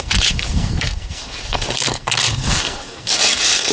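Dry reeds rustling and scraping in irregular bursts close to the microphone, over a low rumble of handling noise.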